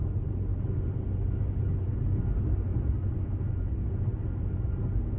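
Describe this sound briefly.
Steady road and tyre noise of a car cruising at highway speed, heard from inside the cabin, with a deep low rumble and a faint high whine.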